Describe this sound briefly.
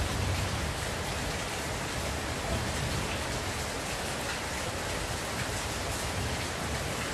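Rain falling steadily on a tin roof.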